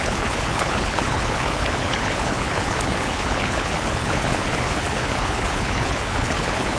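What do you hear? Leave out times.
Steady rain falling, an even hiss.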